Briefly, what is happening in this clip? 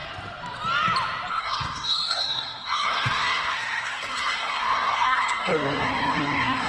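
Volleyball rally sounds in a large gym: players' shouts and calls, with sharp thuds of the ball being hit and bouncing on the hardwood floor.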